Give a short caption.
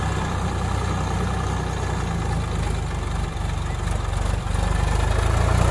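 Swaraj 960 FE tractor's three-cylinder diesel engine running steadily under load while it pulls a working rotavator through the soil.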